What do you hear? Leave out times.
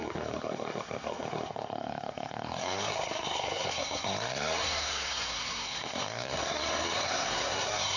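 A minibike's small engine running on a stand, its throttle blipped so the revs climb and fall back several times.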